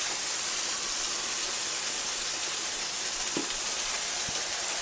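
Sausages frying in a cast-iron skillet: a steady, even sizzle, with a few faint ticks in the second half.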